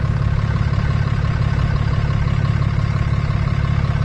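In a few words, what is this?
truck engine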